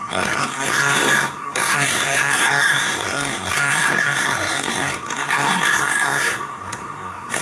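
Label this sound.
grinder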